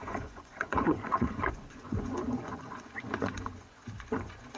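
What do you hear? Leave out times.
Underwater shot of a Dentex 100 rubber-band speargun.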